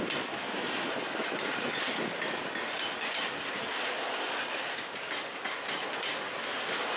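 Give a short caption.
Double-stack intermodal container cars of a slow freight train rolling past, steel wheels clacking steadily over the rail joints.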